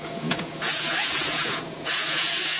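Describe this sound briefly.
Cordless electric screwdriver running in two spells, backing out a screw.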